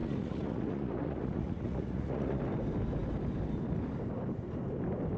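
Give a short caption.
Wind buffeting the microphone, with the engine of a heavy truck running as it drives away.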